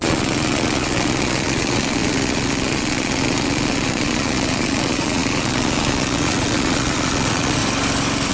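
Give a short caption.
Small engine of a motorized towing unit (snow tug) running under way as it sets off hauling a loaded sled.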